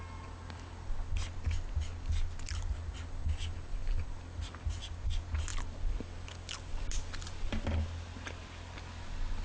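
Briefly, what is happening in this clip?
Close-miked chewing and biting, with frequent wet mouth clicks and smacks, over a steady low hum.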